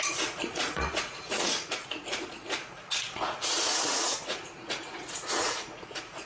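Eating sounds of spicy instant ramen: a long, loud slurp of noodles about four seconds in, with short chewing and mouth sounds before and after it.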